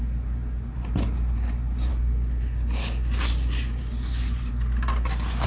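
Paper sheets rustling and sliding as a large drawing is taken down and another is put in its place, with two sharp taps, over a steady low hum.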